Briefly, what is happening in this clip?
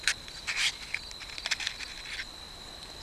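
Plastic and paper ration packets and a cardboard matchbox crinkling and rustling as they are handled.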